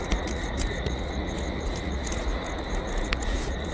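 Crickets chirping in a steady, continuous high drone, with a few faint clicks.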